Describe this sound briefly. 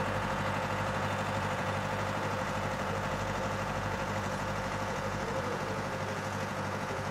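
An engine running steadily at idle: an even, unchanging low hum with a faint steady tone above it.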